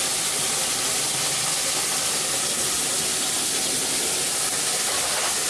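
Vegetables frying in oil in an aluminium kadhai over a gas flame: a steady, even sizzle.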